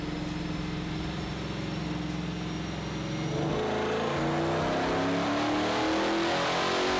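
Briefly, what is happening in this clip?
Chevrolet Silverado pickup's engine on a chassis dyno: it runs steadily in gear with a faint, slowly rising whine.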